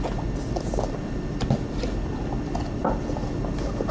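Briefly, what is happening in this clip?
A handful of faint, irregular clicks and light taps.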